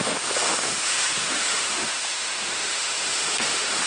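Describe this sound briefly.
Wind blowing across the microphone as a steady rushing noise.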